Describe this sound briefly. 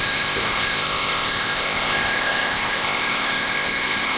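Handheld hot-air plastic welding gun running steadily: an even blower hiss with a thin, steady high whine.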